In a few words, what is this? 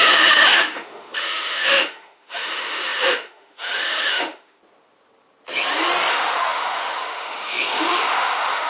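cordless drill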